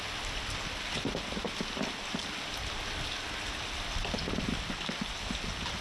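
Steady rain with wind rumbling on the microphone, and a few scattered knocks and taps, a small cluster of them about four seconds in.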